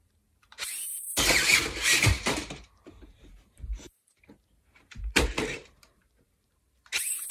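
Toy RC Grave Digger monster truck's electric drive motors running in three short bursts as it is driven over carpet, with a few knocks between them.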